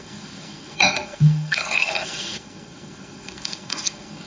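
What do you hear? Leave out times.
Close-miked kitchen sounds.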